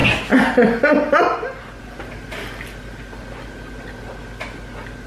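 Girls' and women's voices and laughter for about the first two seconds, then a quiet room with a faint steady hum and a few soft ticks.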